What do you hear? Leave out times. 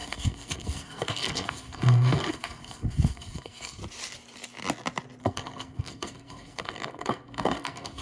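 Pokémon card blister pack being pried open: the clear plastic tray crinkling and clicking and its cardboard backing tearing, in irregular crackles with a few sharper snaps.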